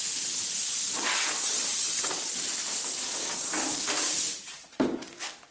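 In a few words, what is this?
air blowgun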